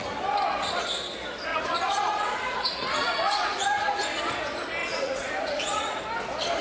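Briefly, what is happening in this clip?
Basketball being dribbled on a hardwood gym floor during play, with spectators talking throughout in the reverberant hall.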